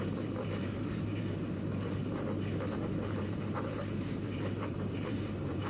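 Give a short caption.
Sakura Pigma Micron fineliner tip scratching on paper, writing block letters in short, irregular strokes over a steady low hum.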